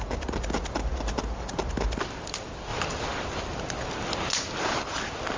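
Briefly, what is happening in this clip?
Dry sticks and kindling being handled and laid on dry leaf litter: a run of small ticks and rustles.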